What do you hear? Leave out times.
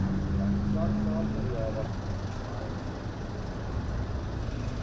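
Street sound: a vehicle engine running under a steady traffic hum.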